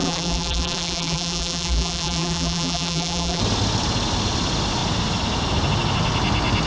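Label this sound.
insect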